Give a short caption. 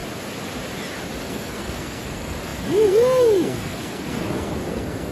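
Surf breaking and washing up the beach at the waterline, a steady rushing.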